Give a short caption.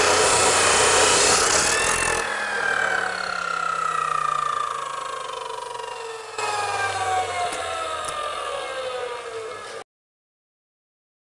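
Abrasive chop saw starting with a rising whine.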